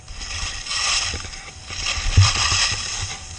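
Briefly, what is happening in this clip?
Downhill skis scraping and hissing over packed snow in a run of linked turns.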